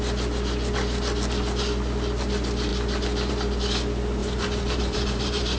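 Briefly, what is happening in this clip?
Serrated knife sawing back and forth through a baked carrot-pineapple cake to cut off its domed top, a faint rasping scrape, over a steady low hum.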